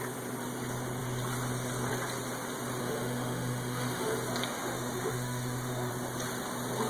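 Water fountain running: a steady rush of water from its arcing jets splashing into the basin, over a steady low hum.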